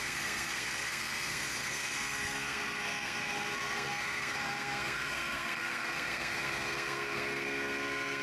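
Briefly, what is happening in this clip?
Diamond parting wheel on a vintage Cincinnati tool and cutter grinder, spinning at about 4,500 rpm, cutting through thick carbide, with a shop vacuum running alongside. It is a steady machine whine with a high tone.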